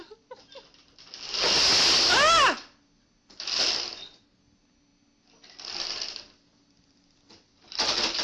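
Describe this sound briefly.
Homemade tank-tread robot's electric drive motors and #25 roller-chain drive running in a string of short start-stop bursts with a rapid mechanical clatter.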